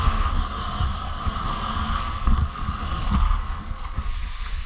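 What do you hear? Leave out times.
Wind buffeting the microphone during a fast run down a groomed slope.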